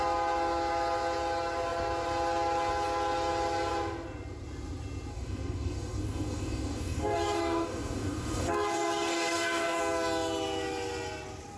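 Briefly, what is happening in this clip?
Canadian Pacific diesel freight locomotive's multi-chime air horn sounding two long blasts, a short one and a final long one, the grade-crossing signal, as the train approaches. A steady low rumble runs underneath.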